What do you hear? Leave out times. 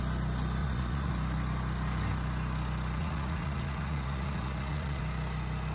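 Orec HRC663 tracked hammer-knife brush cutter's four-stroke engine running steadily as the machine is driven through scrub.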